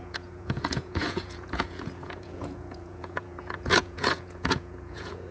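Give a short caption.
Close-miked hand-eating: fingers scraping and gathering rice grains across a metal tray, with irregular clicks and chewing, over a steady low hum.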